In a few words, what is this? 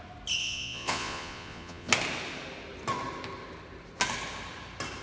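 badminton racket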